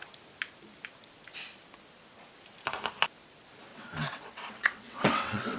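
Scattered soft clicks and handling noises of small parts of a Zeiss Vario-Tessar FE 16-35 lens's inner lens group being fitted together by hand, busier about two and a half seconds in and again near the end.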